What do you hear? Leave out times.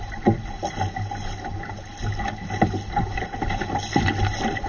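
Water rushing and splashing along the hull of a small SCAMP sailboat under way, with irregular slaps of chop against the boat.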